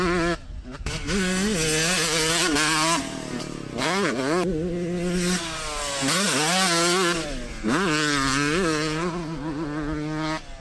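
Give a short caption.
2001 Yamaha YZ125 two-stroke dirt bike engine, ported for 134 cc, ridden hard on a motocross track. The engine revs up high and holds, over and over, and drops away briefly several times between pulls as the rider shifts or rolls off the throttle.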